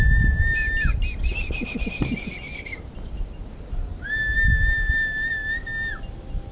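High whistling: a steady whistled note held for under two seconds, a shorter warbling whistle, then the steady note again, over low rumbling noise.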